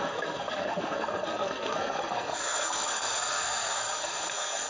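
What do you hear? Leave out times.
Scuba regulator breathing underwater: a hissing inhale through the regulator alternates with a bubbling rush of exhaled bubbles, about five slow breaths in all.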